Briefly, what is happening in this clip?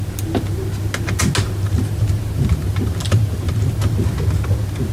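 Scattered light clicks and taps of hands and a screwdriver handling the internal parts of an opened HP EliteBook 840 G3 laptop: heatsink, fan and cables.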